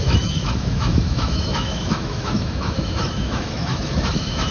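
Norfolk & Western 611, a J-class 4-8-4 steam locomotive, rolling past close by: a steady rumble with regular clicks about twice a second and some hiss.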